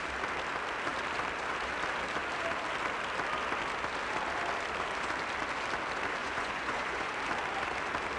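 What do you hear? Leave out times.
Concert audience applauding steadily, a dense, unbroken clapping that keeps an even level throughout.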